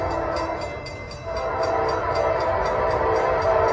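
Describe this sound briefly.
Norfolk Southern AC44C6M diesel locomotive's multi-chime air horn sounding long blasts.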